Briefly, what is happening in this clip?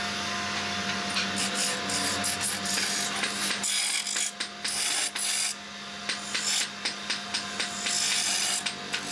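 A wood lathe hums steadily while a hand-held turning tool cuts into a spinning wooden table-leg blank. The cut is a rough hissing scrape that swells and drops as the tool is worked along the wood.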